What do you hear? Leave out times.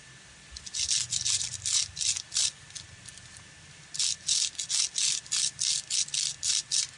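Water brush bristles scrubbing quickly back and forth over plastic bubble wrap, in four runs of rapid, crisp strokes with short pauses between.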